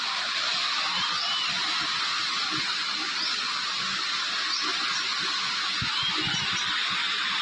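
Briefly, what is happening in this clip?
A steady high hiss of outdoor background with small birds giving short, thin chirps now and then, about eight in all, and a few faint, soft low knocks.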